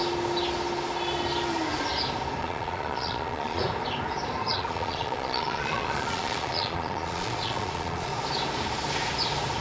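House sparrows chirping over steady urban background noise, short high chirps coming several times a second. A steady hum runs underneath, and a lower droning tone drops away about one and a half seconds in.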